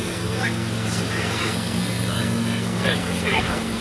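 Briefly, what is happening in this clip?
Steady low drone of a running engine or motor, holding the same pitch throughout, under faint voices.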